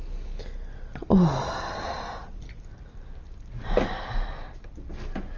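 A woman sighs: a long breathy exhale with a falling voice about a second in, then a shorter breathy puff a few seconds later.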